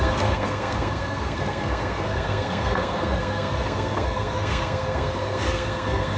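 Cleaver cutting through stacked rice-flour noodle sheets and knocking on a wooden board a few times, over a steady mechanical hum with a couple of fixed whining tones.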